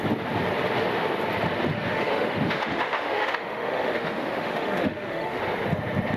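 A train running along the tracks, a loud steady rumble of wheels on rail.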